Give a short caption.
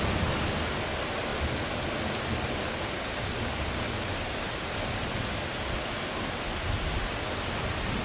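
Heavy rain falling steadily on trees, a dense even hiss of water.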